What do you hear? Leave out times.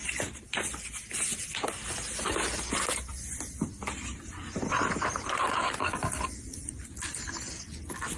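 Paper instruction sheets and plastic packaging rustling and crinkling as a cardboard product box is unpacked by hand, with scattered clicks and taps of parts being handled.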